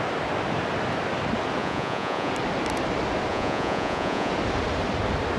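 River water rushing steadily below the bridge, an even hiss of flowing water that does not change.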